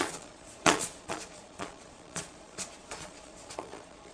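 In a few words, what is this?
fork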